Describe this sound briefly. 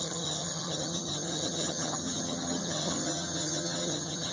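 Propane-fuelled engine of a custom long-wheelbase Suzuki Samurai rock crawler, running at low revs and rising and falling in pitch several times as the truck crawls over rock ledges.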